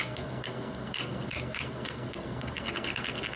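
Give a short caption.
A thin pick scraping and prying pressed eyeshadow out of the pans of a plastic palette.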